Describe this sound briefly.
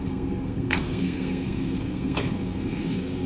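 Paratha dough handled by hand on a steel worktop and griddle.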